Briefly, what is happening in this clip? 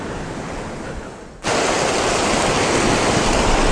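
Steady rushing of a fast mountain stream tumbling over rocks.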